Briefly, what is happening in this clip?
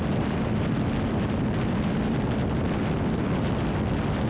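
Kawasaki Z1000 R's inline-four engine running at high motorway speed, with heavy wind rush on the microphone.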